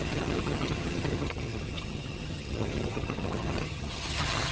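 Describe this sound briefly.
Mountain bike riding fast down a dirt trail: wind rushing over the action camera's microphone, tyres on dirt, and the bike clattering with many short knocks over bumps.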